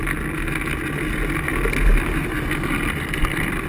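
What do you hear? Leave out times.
Drift trike rolling downhill on wet asphalt.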